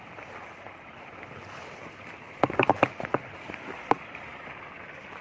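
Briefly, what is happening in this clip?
Small, shallow rocky stream running steadily.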